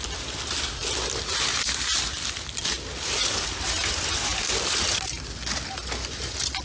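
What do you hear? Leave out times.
Leaves rustling and thin branches cracking as someone pushes through and pulls at dense brush, with a handful of sharp snaps spread through.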